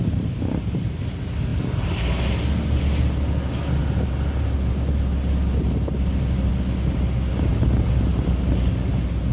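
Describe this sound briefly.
Bus engine droning steadily with a low hum under the hiss of tyres on a wet road, heard from inside the cab while driving in rain.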